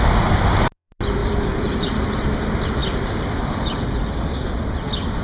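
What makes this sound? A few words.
traffic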